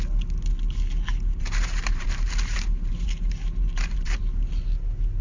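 A man hurriedly stuffing fast-food fries into his mouth and chewing with his mouth full. There are bursts of rustling and munching, the longest from about one and a half seconds in to nearly three seconds, over a steady low hum inside a car.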